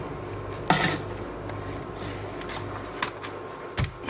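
A laptop's plastic case being handled and turned over on a silicone repair mat: a short scrape about a second in, a few light clicks, then two dull knocks near the end as the machine is set on its edge.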